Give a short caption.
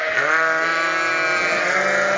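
A large flock of ewes and lambs bleating at feeding time, many wavering calls overlapping without a break. It is a loud din.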